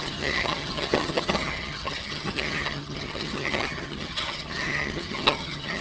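Mountain bike being ridden along a dirt trail: the tyres rumble steadily while the bike rattles, with scattered clicks and knocks.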